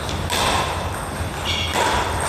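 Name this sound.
badminton racket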